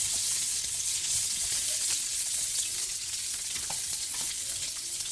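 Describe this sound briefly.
Freshly added spiny gourd pieces sizzling in hot mustard oil with cumin seeds in a nonstick frying pan: a loud, steady hiss with small scattered crackles.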